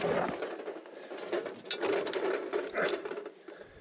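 Clunks, clicks and scraping of a car battery and its cables being handled and set in place, with several sharp knocks along the way.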